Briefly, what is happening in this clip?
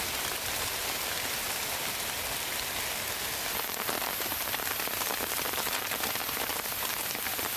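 Steady rain falling on a plastic-sheet shelter roof, an even hiss of drops hitting the taut plastic.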